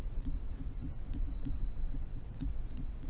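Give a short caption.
Irregular light clicks and taps of a stylus on a drawing tablet as words are handwritten, over a steady low hum and a faint thin high whine.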